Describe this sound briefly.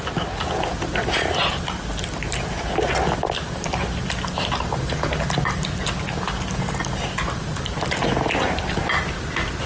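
A small dog eating soft, deboned boiled pork from a stainless steel bowl: faint, irregular chewing and mouth clicks, a few of them louder.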